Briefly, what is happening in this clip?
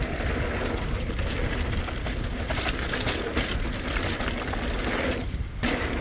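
Mountain bike descending a dirt singletrack trail, heard from the rider's own camera: wind buffeting the microphone, tyres rolling over dirt, and frequent rattles and knocks as the bike hits bumps and jumps.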